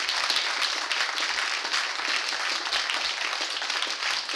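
A live audience applauding: dense, even clapping at the end of a recited poem.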